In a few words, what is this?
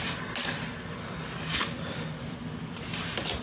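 card pack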